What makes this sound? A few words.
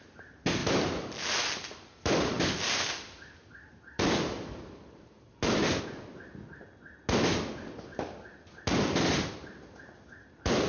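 fireworks cake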